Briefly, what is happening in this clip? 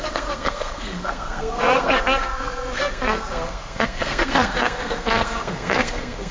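A man's voice singing or chanting repente verse, wavering and sliding in pitch.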